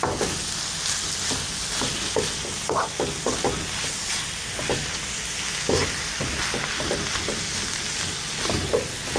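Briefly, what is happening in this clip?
Chicken liver and vegetables stir-frying in a wok: a steady sizzle, with the spatula scraping and knocking against the pan many times as it tosses the food.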